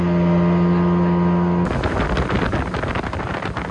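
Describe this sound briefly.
Outboard motor of an aluminium tin boat running at speed as the boat pulls away over the water, a steady hum that slowly fades.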